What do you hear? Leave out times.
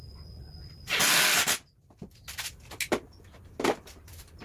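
Quick clamps being fitted to a plywood cabinet frame.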